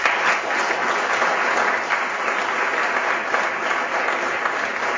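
Audience applauding, breaking out abruptly and holding steady.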